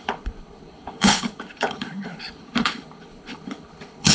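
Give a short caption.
Small screwdriver prying at a snap-on trim ring around an RV wall switch panel: scattered light ticks and scrapes, with a handful of sharper clicks as the ring is worked loose.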